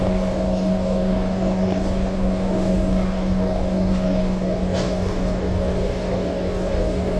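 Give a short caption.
Singapore MRT train running, heard from inside the passenger car: a steady hum and constant low rumble.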